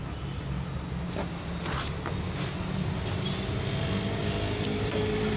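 Steady low rumble of passing road traffic, with a few sharp clicks from a knife against the jackfruit and wooden chopping board. The loudest click comes about a second in.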